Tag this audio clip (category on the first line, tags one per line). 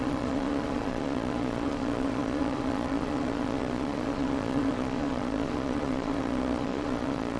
Sound effects > Objects / House appliances
220v
50hz-electrisity
Cardioid
Dehumidifier
ECM-999
ECM999
Finether
FR-AV2
home-appliance
indoors
NT5
OLS12-009-1
Omni
Rode
Superlux
Tascam
ventilation